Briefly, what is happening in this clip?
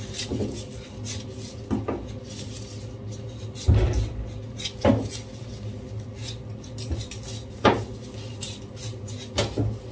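Small kitchen knife scraping and cutting the skin off a taro root by hand, in irregular scrapes and small knocks, over a steady low hum.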